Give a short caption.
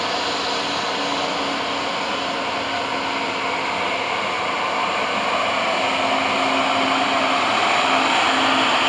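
Pratt & Whitney PW1500G geared turbofan of an Airbus A220 running on the ground: a steady rushing whine.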